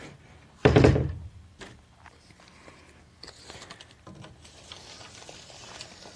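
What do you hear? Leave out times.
A 2x4 board set down on a plastic folding table: soft handling noise.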